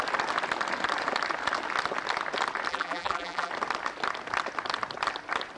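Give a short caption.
A crowd applauding.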